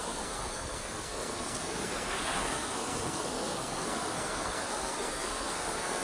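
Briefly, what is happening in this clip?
Choppy Lake Superior waves breaking and washing up the shallows onto a sandy shore.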